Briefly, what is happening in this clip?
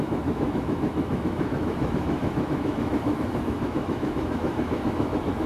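Steady running noise of a KRL Commuterline electric commuter train heard from inside the carriage: the rumble of wheels on rails as the train travels along the line.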